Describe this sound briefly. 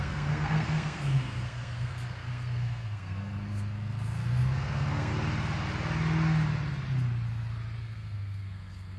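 A motor vehicle's engine passing.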